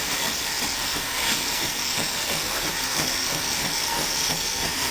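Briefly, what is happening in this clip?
Steam locomotive running along the line, heard from beside its cab: the wheels click over the rail joints under a steady rush of wind noise on the microphone.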